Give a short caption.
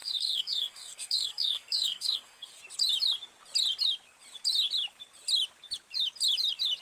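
A flock of kecial kuning (white-eyes) chattering as a colony: many high, quick chirps in rapid falling runs, overlapping almost without a break.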